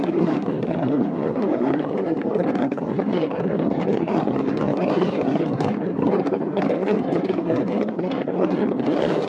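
Steady wind noise buffeting the microphone, a dense low rushing that does not let up.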